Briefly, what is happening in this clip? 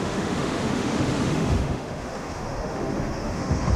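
Whitewater rapids rushing and splashing around a kayak, heard close up from a camera at water level, with the sound changing abruptly several times.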